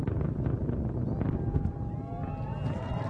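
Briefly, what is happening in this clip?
Antares 230 rocket's first stage, two RD-181 engines at full thrust, heard from the ground as a steady low rumble with scattered crackles during ascent.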